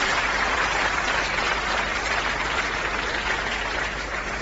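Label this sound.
applause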